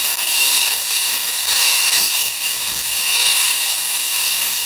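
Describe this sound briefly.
Bandsaw running and cutting through a sheet-metal blank in short relief cuts along a curved line, the blade rasping steadily through the metal.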